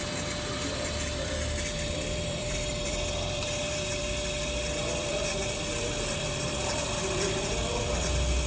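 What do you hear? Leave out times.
Fuel injector test bench running a flow test at 3 bar: the bench pump runs steadily, with a faint steady tone, while a Keihin injector from a Honda CG 160 sprays test fluid into a graduated cylinder.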